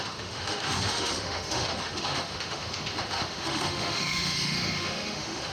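Auto-rickshaw's small engine running under way, heard from inside the open passenger cabin, with the body and frame rattling and clattering.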